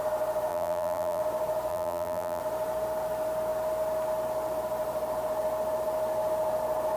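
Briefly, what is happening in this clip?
Jet airliner engines running at idle: a steady whine on one held pitch over a hiss, unchanging throughout.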